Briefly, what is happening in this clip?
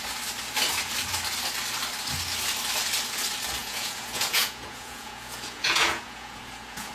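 Wiping and rubbing while cleaning beneath the lifted top of an electric coil-burner range.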